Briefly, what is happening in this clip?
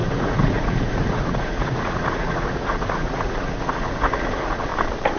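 Loud, steady wind buffeting on the microphone with rattling and knocking from a mountain bike jolting over a bumpy dirt track, many small knocks scattered through.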